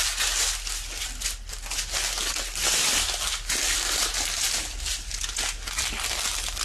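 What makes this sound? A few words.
plastic bag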